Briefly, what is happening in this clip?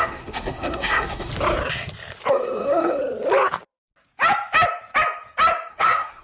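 Dogs barking loudly and repeatedly in long, dense runs of barks.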